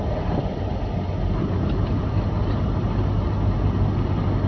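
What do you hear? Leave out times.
Steady low rumble of a vehicle's engine and tyres heard from inside its cabin, with a few faint clicks.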